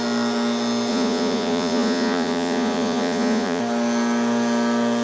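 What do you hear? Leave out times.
A router in a Kreg router table switches on and spins up to a steady high whine.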